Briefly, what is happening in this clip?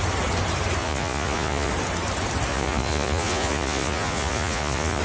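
Steady heavy rainfall with a deep rumble underneath.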